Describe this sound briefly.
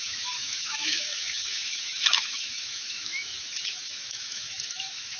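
Wet slaps, drips and trickles of water as live fish are handled in a wet cast net on mud, with a few sharp slaps.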